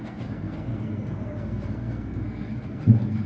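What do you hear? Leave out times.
Viking service elevator car running downward: a steady low rumble and hum of the moving car and its machinery.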